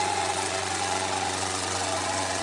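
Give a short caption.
Diesel tractor engines running at full load, pulling against each other in a tug-of-war, with a steady loud engine drone.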